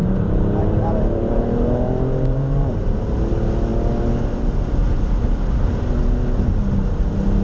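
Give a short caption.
BMW F80 M3's twin-turbo inline-six heard from inside the cabin under hard acceleration on track, its pitch climbing several times and dropping sharply at upshifts, over steady road and wind noise.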